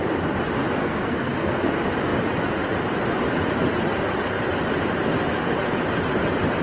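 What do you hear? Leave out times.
Paper straw making machine running steadily, its paper strips feeding over guide pulleys into the forming and cutting heads: a dense, even mechanical noise that holds level without a break.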